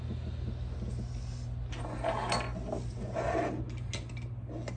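Light handling of metal parts over a steady low hum: a 90-degree air fitting is turned into the top plate of an air-ride bag, then a wrench is picked up and set on the fitting, with soft scrapes and clicks about two and three and a half seconds in.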